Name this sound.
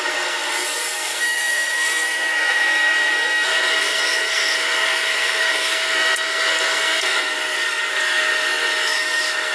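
bandsaw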